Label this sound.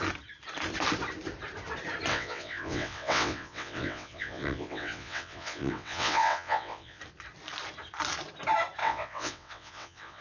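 chicken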